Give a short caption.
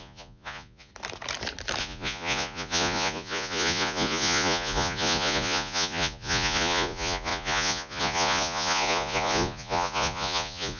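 A thin plastic wrapper being torn open and crinkled by hands.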